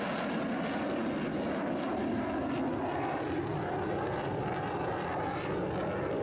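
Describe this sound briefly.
Loud, steady jet noise of an F-16 fighter's single turbofan engine as it flies a tight display manoeuvre overhead, its tone slowly wavering and shifting as the jet turns and moves away.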